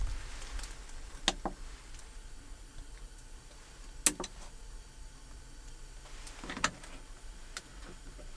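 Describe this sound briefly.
Buttons on a Jackery Explorer 2000 Pro portable power station clicking as a finger presses them.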